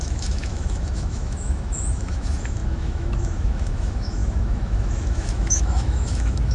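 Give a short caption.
Handling noise from the unpowered mini chainsaw and its cardboard box.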